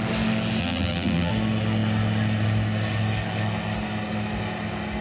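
An engine running steadily with an even, unbroken hum that swells slightly in the first few seconds and then holds.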